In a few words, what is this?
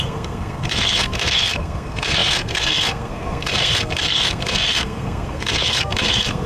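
camera shutter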